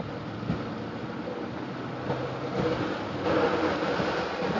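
Car driving along a rain-soaked, flooded street, heard from inside the cabin: steady tyre and water noise that grows louder about three and a half seconds in.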